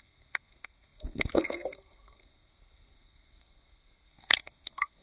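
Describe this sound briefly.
Water sloshing and splashing with scattered sharp knocks and short bursts.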